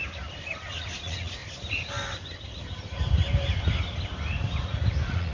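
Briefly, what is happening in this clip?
Birds calling and chirping, many short overlapping calls throughout.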